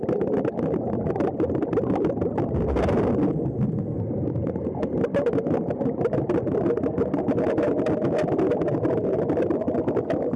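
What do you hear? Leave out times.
Underwater noise: a continuous rush of air bubbles venting from surface-fed diving helmets, with a dense crackle and a couple of brief louder swells.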